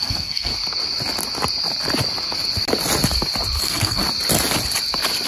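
Footsteps of people walking through grass and brush in a wood at night, uneven steps with a few louder ones, over a steady high-pitched chorus of night insects.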